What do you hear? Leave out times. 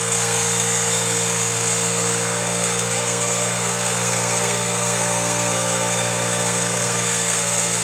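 Delta bench grinder running at full speed with a steady motor hum, a carbon-fouled engine valve held against its wire wheel so the bristles scrub the deposits off with a constant high hiss.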